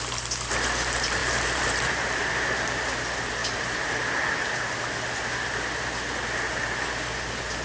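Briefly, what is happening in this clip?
Eggs sizzling in a cast-iron skillet.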